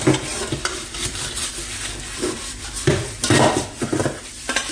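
Metal teapot and pots being handled in a stainless-steel kitchen sink, knocking and clinking against the sink and each other, with two louder knocks about three seconds in.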